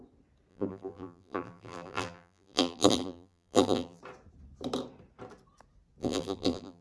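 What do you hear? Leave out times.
Pestle pounding and grinding jelly candies in a mortar.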